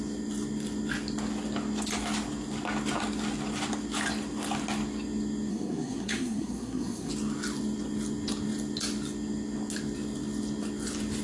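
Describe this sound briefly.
A person chewing and eating french fries, with scattered soft clicks and crackles from the mouth and from handling the fries, over a steady low hum.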